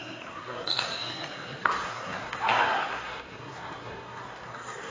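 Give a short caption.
Celluloid table tennis balls repeatedly clicking off paddles and the tabletop during fast rallies, many short sharp knocks with brief high pings, amid the echo of a large hall.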